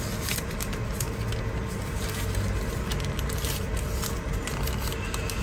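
A paper slip and a small plastic zip bag rustling and crinkling in the hands, with scattered light crackles over a steady low hum.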